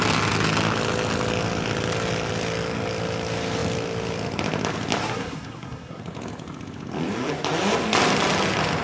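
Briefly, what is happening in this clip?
Mitsubishi Lancer Evolution rally car's turbocharged four-cylinder engine revving hard through the gears, rising and falling in pitch.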